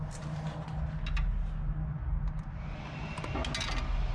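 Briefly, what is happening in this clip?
Small clicks and clinks of a flat-head screwdriver prying at the plastic air-line fitting on top of a rear air spring.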